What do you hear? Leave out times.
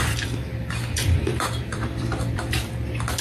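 Fork and spoon tapping and scraping a metal tray of pancit canton noodles while eating, a series of irregular light clicks.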